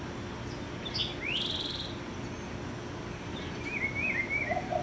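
Northern mockingbird singing in separate phrases: a short high note and a rising buzzy phrase about a second in, a quick warbled up-and-down phrase about four seconds in, then a few lower notes near the end. A steady low hum lies underneath.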